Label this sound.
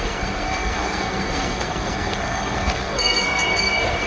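chime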